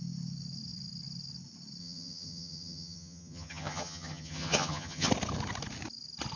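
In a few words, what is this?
dove wings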